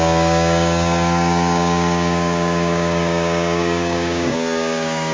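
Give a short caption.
2022 Ducati Hypermotard 950 SP's 937 cc L-twin running loud under load on a rolling-road dyno, breathing through a full titanium VanDemon decat exhaust.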